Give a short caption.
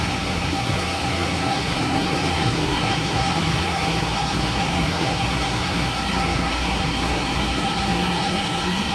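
Motor of a ceiling-mounted drop-down projection screen running steadily as the screen lowers: an even hum with a steady higher whine over it.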